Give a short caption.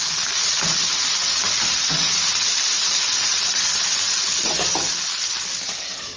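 Capsicum pieces sizzling in hot oil in a frying pan, a steady hiss.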